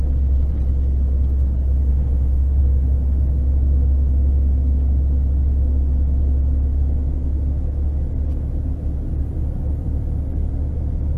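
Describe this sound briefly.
Car driving at a steady pace, heard from inside the cabin: a constant low rumble of road and engine with a faint steady engine drone above it.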